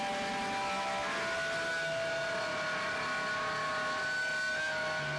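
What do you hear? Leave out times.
Live band's distorted electric guitars holding long, sustained notes over a dense wash of noise.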